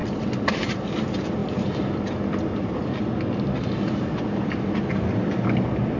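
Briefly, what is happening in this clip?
Chewing a bite of crunchy breaded fried chicken sandwich with the mouth closed, with a few faint crunches. A steady low hum inside a car cabin runs underneath.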